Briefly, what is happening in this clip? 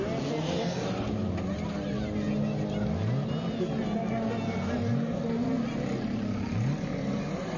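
Engines of several small stock cars racing on a dirt track, revving hard, with their pitch repeatedly dropping and climbing again as the drivers lift off and accelerate through the corners.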